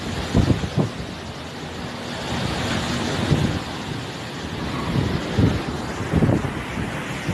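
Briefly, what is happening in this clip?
Hurricane wind and driving rain: a steady rushing noise, with repeated gusts thumping against the phone's microphone.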